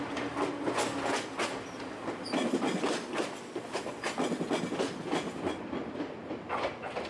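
Two-car Ryutetsu Nagareyama Line electric train passing close by. A steady hum ends about a second in, then the wheels clack over the rail joints in a quick run of knocks that thins out as the train moves away.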